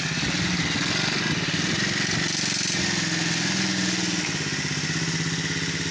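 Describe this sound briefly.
Small engine of a homemade four-wheel quad scooter running while the scooter is driven slowly.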